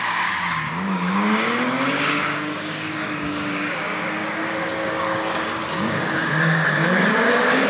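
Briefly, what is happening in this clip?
BMW 3 Series engine revving up and down over and over as the car is driven sideways in a drift, with tyre squeal.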